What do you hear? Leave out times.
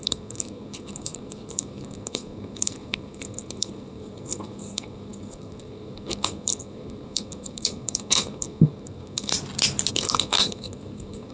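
Lollipop wrapper crinkling and tearing as fingers peel it off the candy.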